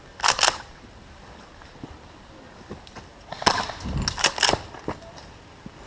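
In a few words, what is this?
airsoft shotgun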